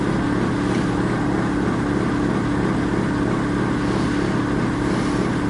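Steady low electrical-sounding hum with faint hiss, unchanging throughout: room tone with no distinct event.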